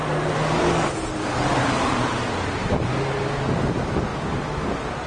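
City street traffic: the engine hum of passing vehicles, a double-decker bus among them, wavering in pitch over steady road noise. The audio is sped up to double speed.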